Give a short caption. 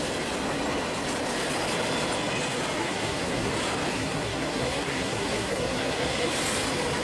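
Double-stack intermodal container train's well cars rolling past: a steady, loud noise of steel wheels on rail, with thin, steady wheel squeals running through it.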